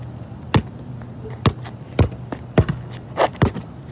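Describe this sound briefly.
Soccer ball kicked against a wall again and again.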